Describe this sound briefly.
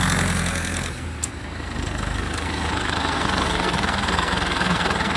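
Farm tractor's diesel engine running steadily under load while it pulls a cultivator through soil, a continuous low drone.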